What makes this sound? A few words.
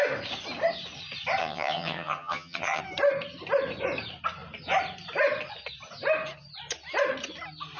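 puppy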